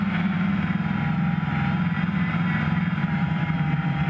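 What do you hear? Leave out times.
DJI F550 hexacopter's six electric motors and propellers buzzing steadily in flight, heard close from the camera on its frame. The pitch wavers a little up and down as the motor speeds change.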